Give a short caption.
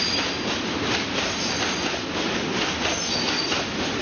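Heavy freight train of covered hopper wagons rolling past close by: steady, loud wheel rumble and clatter over the rails.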